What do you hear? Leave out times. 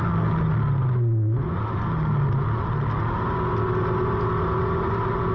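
Race car engine running hard at high revs over a hiss of dirt and gravel thrown up by the tyres.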